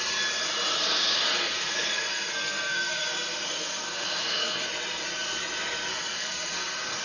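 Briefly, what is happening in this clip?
Handheld hair dryer blowing steadily.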